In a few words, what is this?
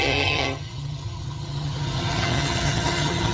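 freight train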